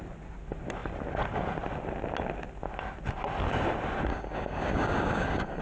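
Rustling of fabric with scattered sharp knocks close to the microphone: handling noise of a camera being moved about on a bedspread.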